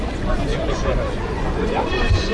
l'viv, prospekt svobody - sunday walk across the boulevard
the odd sounds at the final part of the recording are actually coming from traffic lights